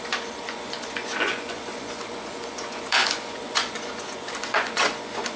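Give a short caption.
Circuit board of an Akai MPK Mini being handled and pressed down into its plastic case: irregular sharp clicks and taps of board and plastic.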